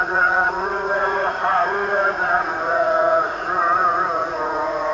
Ulupınar Mahallesi, Unnamed Road, Kemer/Antalya, Turkey - Roosters and ezan
Morning prayer accompanied with the singing of roosters in Çıralı village
26 July, ~05:00